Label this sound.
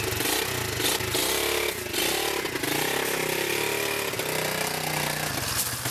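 motorcycle engine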